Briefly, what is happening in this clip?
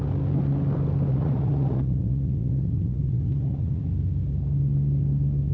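Bomber's engines droning steadily, heard from inside the aircraft, with a constant low hum.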